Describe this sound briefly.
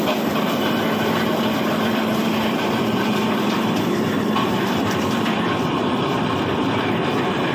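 Electric mini reversible concrete mixer (RM 1050) running under test: a steady mechanical rumble and rattle from the machine.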